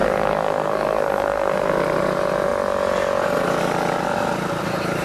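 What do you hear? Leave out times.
Dirt bike engine running under way on a dirt trail, its note rising and falling with the throttle and gear changes, with wind noise.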